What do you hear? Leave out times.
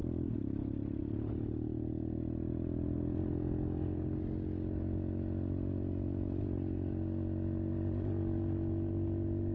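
Dirt bike engine running steadily.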